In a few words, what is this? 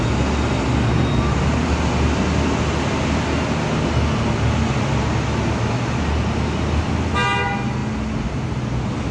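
subway train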